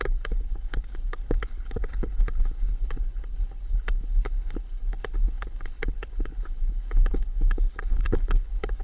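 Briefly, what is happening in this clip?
Mountain unicycle rolling down a rocky dirt singletrack, heard through the camera housing: a constant low rumble with a steady stream of irregular small knocks and rattles as the tyre runs over stones and bumps.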